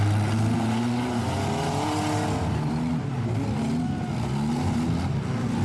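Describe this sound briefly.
Several four-cylinder stock cars' engines revving, their pitches rising and falling over one another, with a few sharp bangs of cars colliding.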